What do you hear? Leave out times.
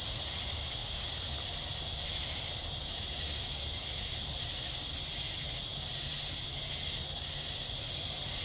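Night insect chorus: a steady high-pitched trill that runs on without a break, with short higher chirps from other insects now and then.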